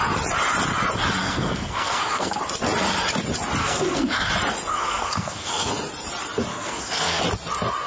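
Rustling, knocking and clatter close to a body camera as someone forces through a door into a smoke-filled motorhome, with a husky whimpering briefly twice.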